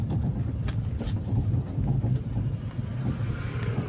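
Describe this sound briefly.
Carburetted car engine running at a steady cruise, a constant low drone with road noise and only small swells in level.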